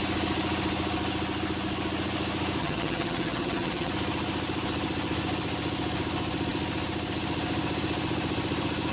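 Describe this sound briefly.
Horizontal band sawmill running steadily with a constant machine hum while its band blade saws a log into boards.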